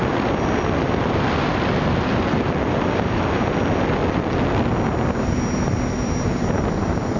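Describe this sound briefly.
Quadcopter's Tiger MT2216 brushless motors and Graupner 9x5 propellers in flight, heard with a strong rush of air.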